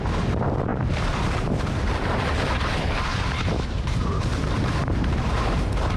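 Wind buffeting a head-mounted action camera's microphone as a skier speeds downhill, over the continuous hiss and scrape of skis running through snow.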